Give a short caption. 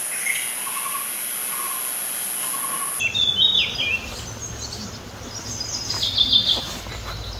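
Birds chirping and calling in scattered bursts of quick, high notes, over a steady low rumble.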